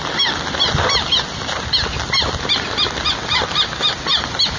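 A small bird, hidden from view, peeping: a long series of short, high calls repeated about three to four times a second.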